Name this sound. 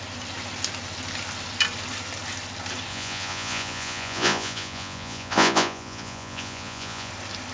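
frying food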